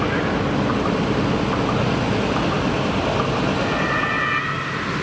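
Emergency vehicles on the move: steady engine and road noise, with a faint siren tone about four seconds in.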